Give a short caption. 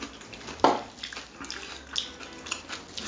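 People eating spicy bibimmyeon noodles.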